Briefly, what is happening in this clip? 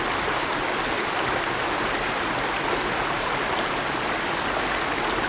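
Shallow rocky mountain stream rushing over stones, a steady loud water noise.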